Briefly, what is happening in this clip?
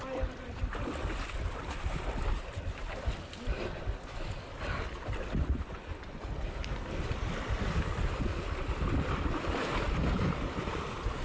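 Wind buffeting the microphone over sea water lapping and sloshing against shoreline rocks.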